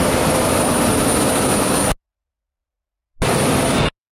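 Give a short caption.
Jet airliner engine running nearby: a steady rush with a thin high whine. The sound cuts out abruptly a few times in the recording.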